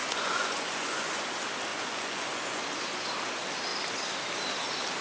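Steady wash of a shallow stream's running water, an even hiss with no distinct events.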